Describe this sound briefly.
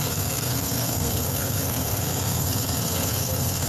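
Shower head spraying fine jets of water steadily into a washbasin, the water splashing on the basin bottom around the drain.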